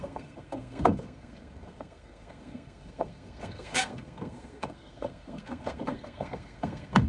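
Scattered knocks and clicks from tying a small boat off at a wooden pontoon: the mooring rope and hull being handled and boots on the boards. The sharpest clicks come about half a second in, about three and a half seconds in, and near the end.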